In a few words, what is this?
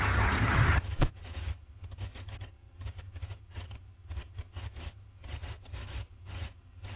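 applause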